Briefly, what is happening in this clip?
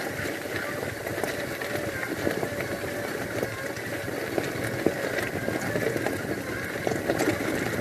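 Extreme X8 power wheelchair driving over a gravel road: its electric drive motors whine, the pitch rising and falling with speed, over the crunch and rattle of the tyres on loose stones.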